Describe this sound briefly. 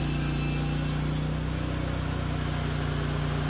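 Hudson Oscar 336 portable band sawmill running at a steady high engine speed as its band blade cuts through a cherry log.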